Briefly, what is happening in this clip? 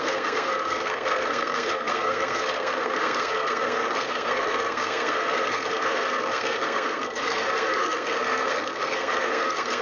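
Hand-cranked 3D-printed plastic gear train and cams turning at a steady speed.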